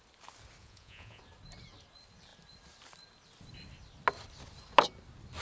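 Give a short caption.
A wooden serving board set down on a wooden table: two sharp knocks.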